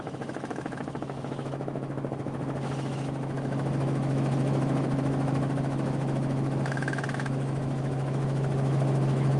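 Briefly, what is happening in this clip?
Helicopter in flight heard from inside the cabin: the steady drone of the engine and rotor with a deep, even hum.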